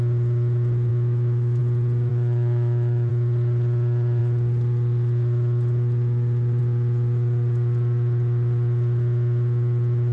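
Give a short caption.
Turboprop airliner in flight heard from inside the cabin: a loud, steady propeller drone, one low hum with a stack of overtones above it.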